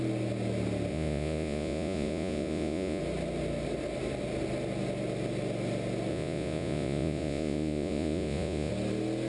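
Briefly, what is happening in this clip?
Suzuki SV650's 645 cc 90-degree V-twin running on a rolling-road dyno.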